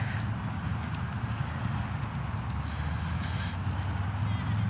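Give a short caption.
Footsteps of a person walking, over a steady low rumble.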